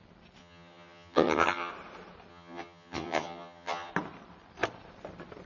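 Sharp metallic knocks and clicks as a DoubleLock Loopchain chain lock is handled and its rod fitted through a metal D-ring on a boat's hull: about ten separate knocks, the loudest about one and a half seconds in.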